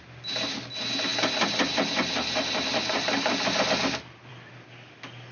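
Cordless DeWalt drill-driver with a socket extension running for about three and a half seconds, backing out a 10 mm door-handle screw. It gives a rapid mechanical chatter over a thin, steady high whine, then stops abruptly.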